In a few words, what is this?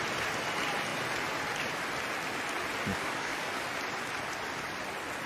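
crowd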